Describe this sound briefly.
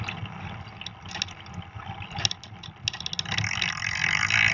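Fat bike rolling along a snow-packed trail: a steady low rumble of the wide tyres on snow and the bike shaking.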